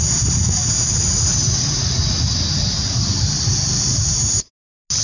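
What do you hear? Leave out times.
Steady high-pitched drone of insects in the surrounding trees, over a low rumble of wind on the microphone.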